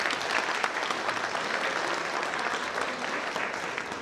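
Audience applauding: dense clapping from many hands that starts abruptly and begins to die away near the end.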